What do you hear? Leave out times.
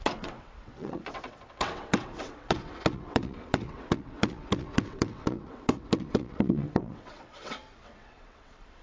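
Claw hammer striking a sheet-metal panel laid flat on wooden deck boards, hammering a bend into it: a few scattered blows.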